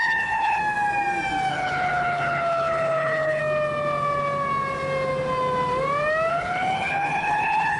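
Fire rescue truck's siren wailing: the pitch falls slowly for about six seconds, then rises quickly back up.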